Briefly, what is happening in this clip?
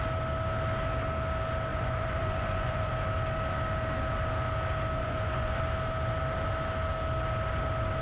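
FPV quadcopter's motors and propellers running at an unchanging speed: a steady high whine over a constant rushing noise.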